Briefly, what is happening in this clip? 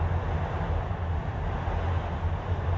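Freight train of autorack cars rolling past at a steady pace: a continuous low rumble of steel wheels on the rails.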